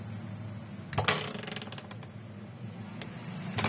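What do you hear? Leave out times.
Phone back cover being pried open with a plastic opening tool: a string of sharp clicks and snaps as the glued cover gives way.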